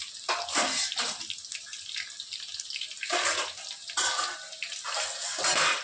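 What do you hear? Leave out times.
Chicken pakoda pieces deep-frying in oil in an aluminium kadai, sizzling and crackling, with a slotted spoon scraping and knocking against the pan as the pieces are turned.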